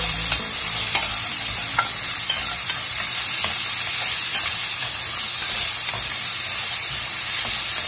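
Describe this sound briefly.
Diced white onion frying in hot oil in a stainless steel pan: a steady sizzle, with scattered clicks of chopsticks stirring against the pan.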